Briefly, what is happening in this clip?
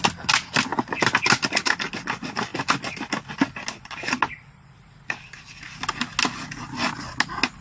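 A knife cutting and sawing through a thin plastic cooking-oil jug: irregular bursts of scraping and crackling clicks, with short pauses between cuts.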